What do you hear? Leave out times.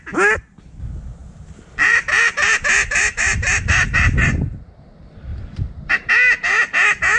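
Loud, close mallard-style quacking in repeated series.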